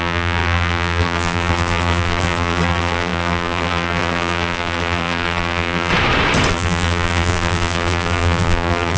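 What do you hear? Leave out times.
Steady rain ambience with computer keyboard typing over it.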